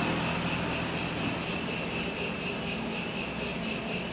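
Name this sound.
cricket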